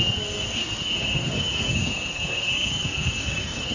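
Electric Club Car golf cart's warning buzzer sounding a steady high-pitched tone as the cart backs away, over gusty wind rumble on the microphone.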